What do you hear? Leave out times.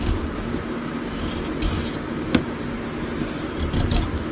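Hand-pushed chisel paring shavings off a driftwood wand blank: about ten short cutting strokes at uneven intervals.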